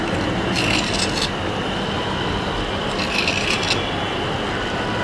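Metal spoon scraping the inside of a stone mortar to scoop out ground spices, in two short rasping bouts, about a second in and again past three seconds.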